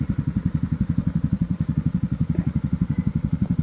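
Honda CB Twister motorcycle's single-cylinder engine running at a steady low speed, a rapid, even putter of about thirteen pulses a second, with a couple of faint small clicks.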